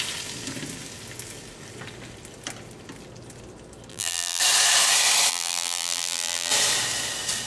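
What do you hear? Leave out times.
Hot coconut-oil tempering of mustard seeds, dried red chillies and curry leaves poured into sambar.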